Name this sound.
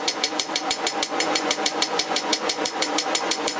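hammer on anvil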